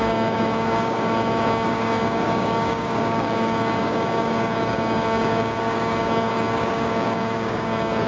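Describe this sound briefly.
Motor and propeller of an FPV flying-wing model plane, picked up by the onboard camera, running at a steady whine with air rushing past at constant throttle.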